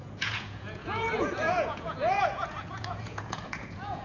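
A pitched baseball struck by a wooden bat: one sharp crack about half a second in. It is followed by people shouting and calling out, which is the loudest part, and a few short sharp clicks near the end.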